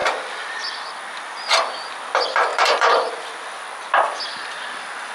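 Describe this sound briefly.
Irregular clicks, taps and knocks of hand work on the wheel-arch trim and metal body of an old truck, with tools being handled.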